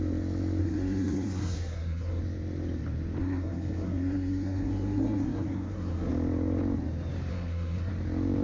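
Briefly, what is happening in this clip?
Single-cylinder four-stroke engine of a 2004 Yamaha Bear Tracker ATV with an FMF aftermarket exhaust, running steadily while being ridden.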